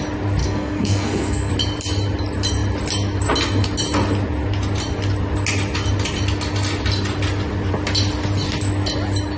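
Scattered light clicks and knocks of plastic hose connectors and handpieces being plugged into a hydrofacial machine, over a steady low hum. The sharpest click comes about one and a half seconds in.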